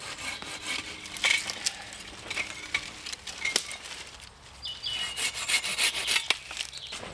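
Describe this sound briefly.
Hand saw cutting through a green hazel shoot in quick back-and-forth strokes.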